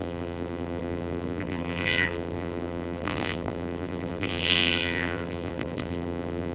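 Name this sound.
cat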